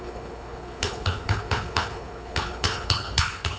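Small hammer tapping a wooden trim piece into place on a newel post: a run of about a dozen quick, light taps that starts about a second in, a few taps a second with short pauses.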